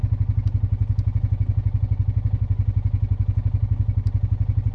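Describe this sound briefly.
An engine running steadily at a constant idle, a loud, deep, fast and even throb, with a few faint clicks over it.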